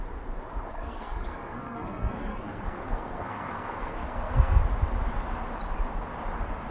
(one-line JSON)
{"title": "Rye VIC, Australia - Spring Day", "date": "2014-10-03 13:00:00", "description": "Birds singing and cars passing in a secluded area behind some trees, near the beach.\nZoom H4n", "latitude": "-38.37", "longitude": "144.79", "altitude": "9", "timezone": "Australia/Melbourne"}